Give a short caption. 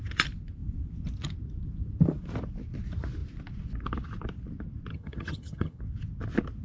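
Food-preparation handling sounds: irregular crisp clicks and crunches.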